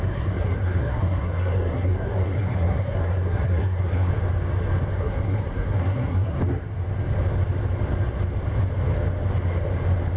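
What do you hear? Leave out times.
Amtrak Illinois Zephyr passenger train running along the line, heard from inside the rear of the train: a steady low rumble of wheels on rail and car noise.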